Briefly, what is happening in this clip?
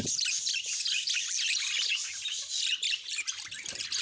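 A flock of budgerigars chattering continuously: a dense, busy mix of chirps, squawks and warbles from many birds at once.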